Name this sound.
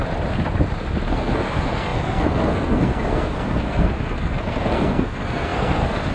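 wind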